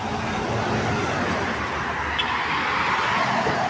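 Road traffic passing close by, with a city bus pulling past: a steady rush of tyre and engine noise that swells to a peak about three seconds in and then eases off.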